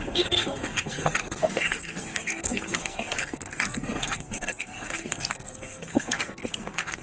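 Wet chewing and lip-smacking of a person eating rice and curry by hand, with squelches of the food being mixed: a run of soft, irregular clicks.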